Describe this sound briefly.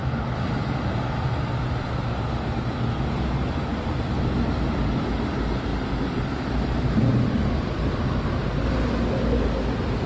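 A stream of Ford Mustangs cruising past, engines rumbling steadily.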